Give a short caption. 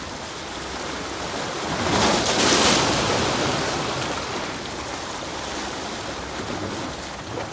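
Sea waves breaking and washing against rocks.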